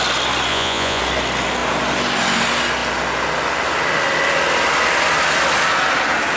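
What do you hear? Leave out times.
Heavy road traffic, with diesel trucks and motorcycles passing on a highway.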